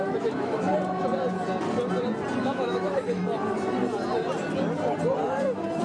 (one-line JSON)
{"title": "Barra, Salvador - Bahia, Brazil - Festival de Artistas de Rua", "date": "2014-03-16 00:21:00", "description": "Caminhando pela orla da praia da Barra em Salvador, me deparo com vários artistas de rua tocando, cantando, brincando, atuando, recitando poesia. Esse era um quarteto de violino, viola, cello e violão. As pessoas ao redor começaram a cantar com os artistas de rua.\nGravado com um simples gravador de mão Sony ICD PX312", "latitude": "-13.01", "longitude": "-38.53", "altitude": "10", "timezone": "America/Bahia"}